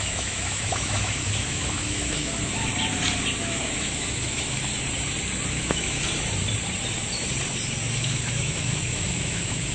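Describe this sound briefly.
Water splashing as a long-handled hand net is swept through a shallow muddy pond.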